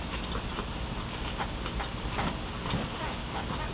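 Close-miked chewing of a mouthful of scrambled eggs with the mouth closed: faint, irregular soft mouth clicks.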